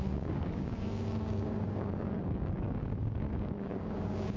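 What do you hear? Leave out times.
DJI Phantom 2 quadcopter's four electric motors and propellers buzzing in flight, heard from the GoPro carried on the drone itself.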